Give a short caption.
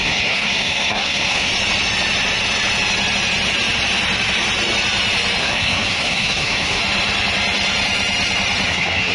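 Sawmill band saw cutting lengthwise through a log: a steady high whine of the blade in the wood over a constant low hum from the machine.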